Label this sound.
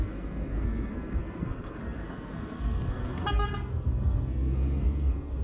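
car horn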